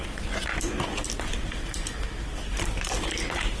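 Playing-card-sized oracle cards being dealt onto a table: faint scattered slides, rustles and light taps of card stock as they are laid down.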